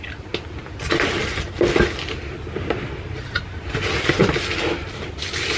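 Cardboard advent calendar box being handled and opened: rustling and scraping of card and paper, with several sharp clicks and knocks, the loudest about two seconds in.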